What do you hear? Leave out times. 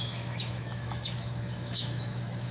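Small birds chirping in many short, high calls, some sliding downward, over a steady low hum.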